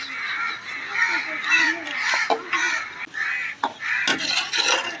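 Birds calling repeatedly in the background, with several sharp clinks of a metal ladle against an aluminium cooking pot as boiled chicken pieces are lifted out, the loudest about four seconds in.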